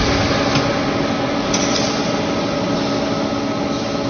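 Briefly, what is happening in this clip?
Steady hum of a hydraulic wheelset press's power unit running, with a few light clicks.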